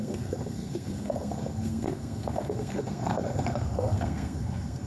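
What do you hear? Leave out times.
A dog biting and chewing ice and crusted snow off the ground: irregular crunches and crackles.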